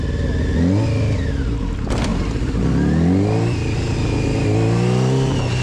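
Small motorcycle engine revving up and falling back in repeated surges of throttle as the rider lifts the front wheel into short wheelies. A sharp knock sounds about one and a half seconds in.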